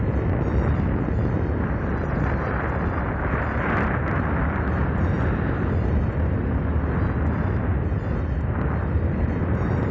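Heavy, steady wind buffeting on the microphone of a Bajaj Pulsar 150 motorcycle at road speed, mixed with the bike's running noise.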